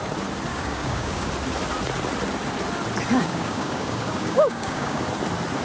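Waterfall cascading over rocks into a pool close by, a steady rush of water, with two brief voice sounds partway through, the second louder.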